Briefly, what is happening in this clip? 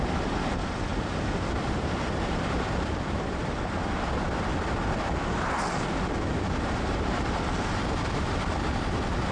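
Steady road noise and wind rush from a moving car driving along a highway, with wind buffeting the microphone.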